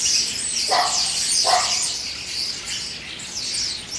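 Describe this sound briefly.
A flock of common starlings chattering: a dense, continuous mass of high twitters, clicks and whistles.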